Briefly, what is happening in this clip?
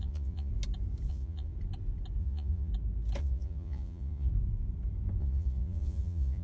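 Low engine and road rumble inside a car moving slowly.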